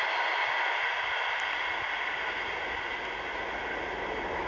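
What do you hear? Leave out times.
Passenger train rolling away on the rails, its wheel and rail noise fading steadily as the last coach recedes.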